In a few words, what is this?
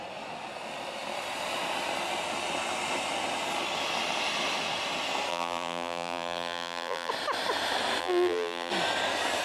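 fountain firework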